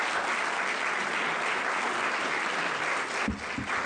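Audience applauding steadily, with a single thump about three and a half seconds in.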